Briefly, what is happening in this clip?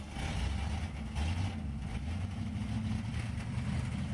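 1980 Dodge D150 pickup's small-block V8 running as the truck drives off, its note rising and falling several times as it is revved.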